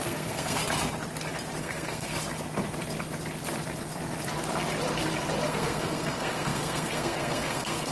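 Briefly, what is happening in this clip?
Pots of food simmering on a stovetop, a steady bubbling hiss, with a few sharp clinks now and then.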